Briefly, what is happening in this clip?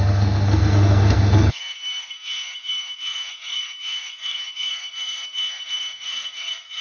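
Benchtop metal lathe running while boring a 6 mm hole through an aluminium cylinder: a steady high whine with rapid even ticking.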